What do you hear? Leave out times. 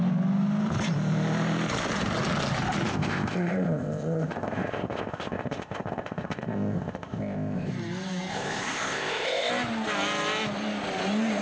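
Rally car engines at full throttle on a tarmac stage, one car after another. The engine note climbs high and drops back several times as the cars shift and brake.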